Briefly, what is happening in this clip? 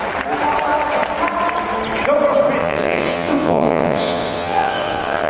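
Basketball game sounds on a hardwood court: sneakers squeaking in short chirps, the ball bouncing, and men's voices calling out and shouting.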